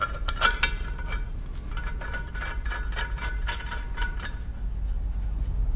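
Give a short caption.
Steel bolts and metal parts clinking and rattling as they are handled.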